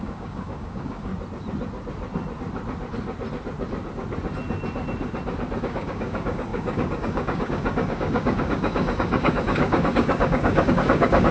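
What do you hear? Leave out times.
Exmoor Steam Railway-built 15-inch gauge 0-4-2T tank engine working a passenger train, its steam exhaust beats and running on the rails growing steadily louder as it draws close.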